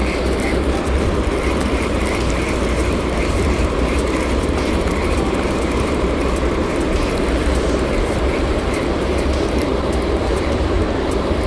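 Spinning reel being cranked steadily on a retrieve, its rotor whirring with a faint rhythmic ticking through the first half. A steady low rumble lies under it.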